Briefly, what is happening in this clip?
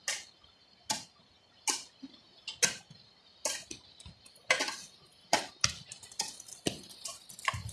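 A hand digging tool, such as a pick or iron bar, striking stony ground.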